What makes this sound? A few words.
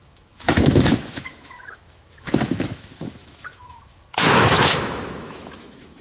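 turkey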